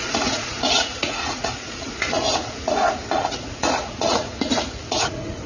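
Marinated mutton sizzling as it goes into hot ghee in a steel pot, with a steady hiss. A steel spoon scrapes and knocks against the metal a dozen or so times in quick, irregular strokes from about half a second in.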